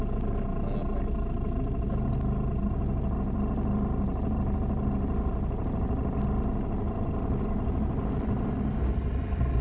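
Small boat outboard motor running steadily at cruising speed, the boat under way on the river.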